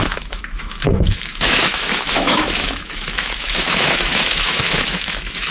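A sharp thump about half a second in, then a plastic bag of sliced bread crinkling and rustling as it is handled.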